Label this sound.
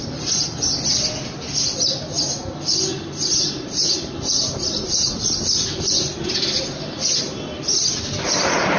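welding arc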